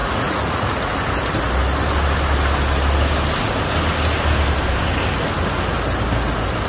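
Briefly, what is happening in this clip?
Heavy rain falling steadily, an even hiss with scattered sharp taps of nearby drops.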